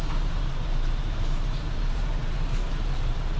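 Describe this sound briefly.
City bus running along the road: a steady low engine and road rumble.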